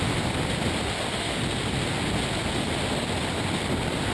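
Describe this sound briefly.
Steady loud rush of wind and road noise from a race car driving at speed, heard through a camera mounted outside on the front bonnet.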